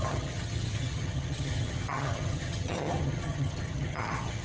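Wooden spatula knocking against a wok while stirring diced carrots frying in oil: three short knocks about two, three and four seconds apart in, the middle one the loudest.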